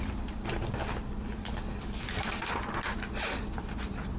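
Magazine pages being handled and turned: a scatter of short paper rustles and crackles, busiest a little past halfway.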